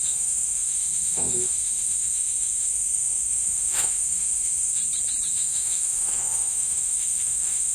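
Night insect chorus of crickets: a steady, high-pitched, unbroken shrill, with a sharp click about four seconds in.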